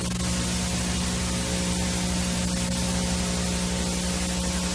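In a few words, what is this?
tape hiss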